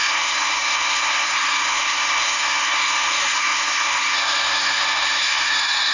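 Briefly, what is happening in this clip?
HobbyCNC router's spindle running with a steady whine while its bit carves a relief into a wooden board, with cutting noise.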